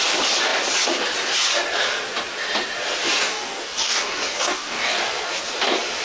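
Arms and sleeves brushing and slapping against each other in Wing Chun sticky-hands (chi sao) practice: soft rustling with a few short hissing bursts, the loudest about three and a half seconds in.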